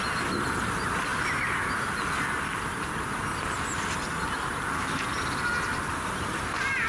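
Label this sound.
birds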